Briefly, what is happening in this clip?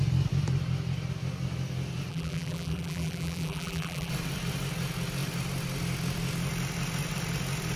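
A 2016 BMW S1000XR's inline-four engine idling steadily just after being started.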